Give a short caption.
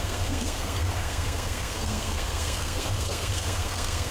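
Steady outdoor rush of running water, with wind rumbling unevenly on the microphone.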